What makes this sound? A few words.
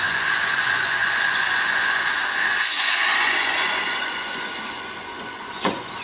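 steam locomotive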